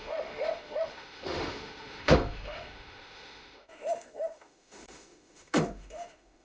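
Repeated short yelping animal calls in small groups, with two loud thuds, one a little under two and a half seconds in and one about five and a half seconds in.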